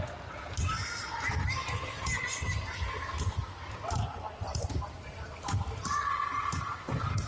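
Basketballs thudding irregularly on a wooden gym floor, with sharp clicks and distant children's voices in a large echoing hall.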